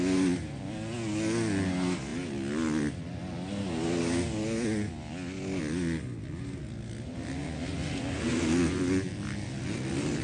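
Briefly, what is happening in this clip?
Motocross bikes racing past, their engines revving hard and dropping back again and again as riders accelerate out of corners and over jumps, with more than one bike running at once.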